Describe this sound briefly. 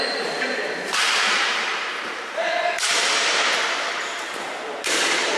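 Ball hockey in a gym hall: repeated sharp clacks of plastic sticks and a plastic ball hitting the floor and a goalie's pads, echoing in the hall, with players' voices over them.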